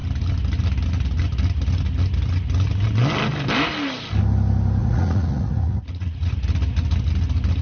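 Mazda B3000 pickup's 3.0-litre V6 running loudly through an open exhaust. It idles steadily, is revved up and back down once about three seconds in, and starts another rev near the end.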